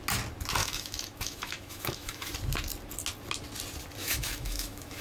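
Scattered small clicks and taps of hard plastic as action figures and their small accessories are handled.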